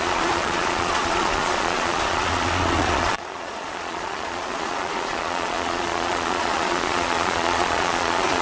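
Steady rain falling on leaves, an even hiss with a few faint drip ticks. It drops abruptly about a third of the way in, then slowly swells back.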